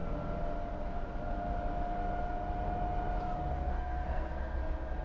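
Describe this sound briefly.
Cabin sound of a 2013 New Flyer D60LFR articulated diesel bus under way.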